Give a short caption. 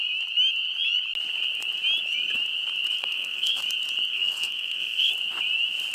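A dense chorus of spring peepers: many frogs giving short, rising, high peeps over one another without a break.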